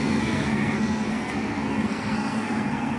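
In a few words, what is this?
vehicle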